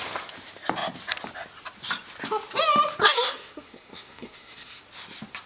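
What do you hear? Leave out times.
Greater Swiss Mountain Dog puppy yipping and whining in play.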